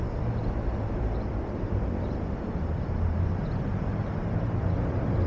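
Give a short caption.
Vehicle engine running nearby, a steady low drone with no clear rise or fall.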